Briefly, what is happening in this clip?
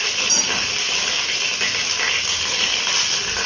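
Eggs frying in hot oil in a non-stick wok, a steady sizzle with scattered sharp crackles and pops.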